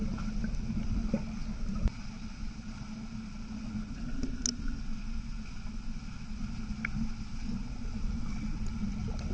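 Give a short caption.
Muffled underwater rumble and sloshing of a swimmer's arm strokes and kicks, heard through an underwater camera, with scattered faint clicks.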